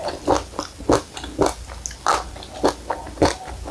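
Close-up chewing of a mouthful of food, a string of short, irregular crunches picked up by a clip-on microphone.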